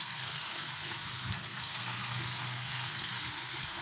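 Onion, carrot and tomato sauce base sizzling steadily in a hot frying pan.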